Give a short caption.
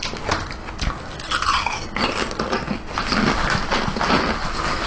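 A person crunching and chewing Walkers potato crisps close to the microphone, a long run of short, crisp crackles.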